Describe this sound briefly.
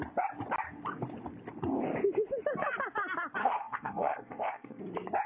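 A small dog barking and yipping excitedly while it swims, with water splashing around it.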